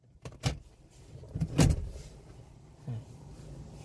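A few knocks and thumps of handling inside a car's cabin, the loudest about two seconds in, over a low steady hum, after a short silence at the start.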